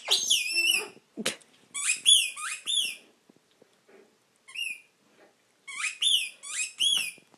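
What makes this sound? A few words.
squeaky toy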